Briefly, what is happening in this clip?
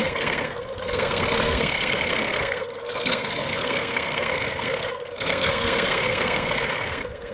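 Wood lathe spinning a large wooden blank while a hand-held turning tool cuts into it: a steady motor hum under the coarse scraping and rasping of the tool shearing off chips.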